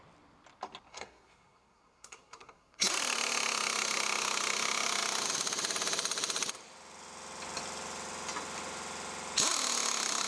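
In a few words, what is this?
impact wrench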